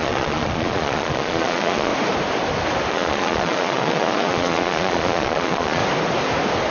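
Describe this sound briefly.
River rapids rushing over rocks: a steady, loud wash of whitewater.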